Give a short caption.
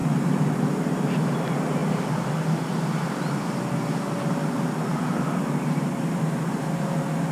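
Electric RC model biplane flying, its brushless motor and 13x8 propeller giving a steady drone with a faint tone that drifts in pitch as the plane moves about the sky.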